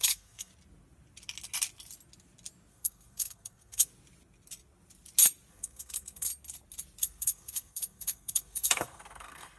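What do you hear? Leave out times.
Stainless steel parts of a ring-and-plate clamp clinking and clicking as they are handled and taken apart: rings, bolts and hex nuts knocking together and against a hard surface, with a few louder clanks and a short metal scrape.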